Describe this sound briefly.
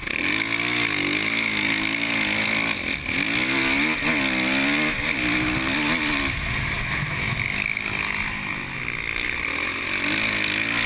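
Dirt bike engine revving up and down with the throttle while riding over sand dunes, heard from a camera on the bike.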